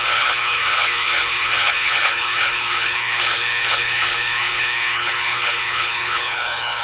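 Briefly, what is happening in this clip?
Electric hair clippers running with a steady buzz while cutting hair.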